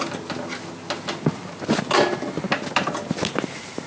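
A few faint, spread-out clicks and short scrapes of a screwdriver working at the metal parts of an oven-microwave door while a metal piece is being pried up.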